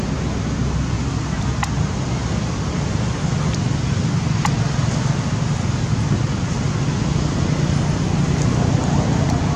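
Steady low rumbling background noise, with two faint clicks about one and a half and four and a half seconds in.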